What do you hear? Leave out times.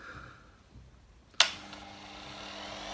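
A few handling knocks and clicks.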